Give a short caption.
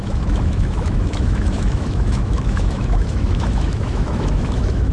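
Wind rumbling on the microphone, with choppy water lapping against the breakwater rocks.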